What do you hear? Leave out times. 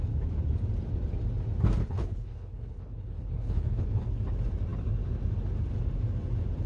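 Steady low rumble of a road vehicle in motion.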